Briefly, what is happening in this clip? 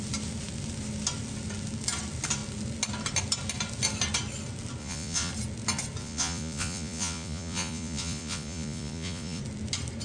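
Garlic fried rice sizzling on a hot steel teppanyaki griddle.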